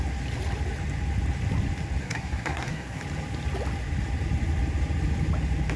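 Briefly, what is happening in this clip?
Engine of a 1977 runabout motorboat idling low and steady as the boat moves slowly off the dock.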